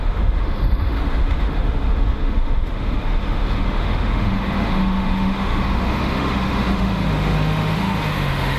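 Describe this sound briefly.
Low-floor city bus pulling away from its stop and driving past, its engine rumbling.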